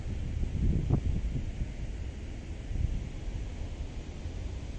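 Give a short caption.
Steady rushing noise of a large waterfall.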